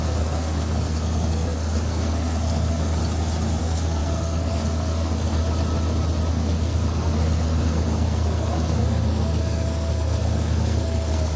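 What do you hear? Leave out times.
Combine harvester running steadily while cutting wheat: a continuous low engine drone with the noise of its working machinery.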